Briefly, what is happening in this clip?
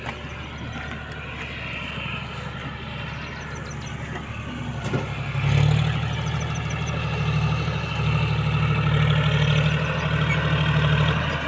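John Deere 5042D tractor's three-cylinder diesel engine running hard under heavy load, hauling a fully loaded trailer with its front wheels lifting.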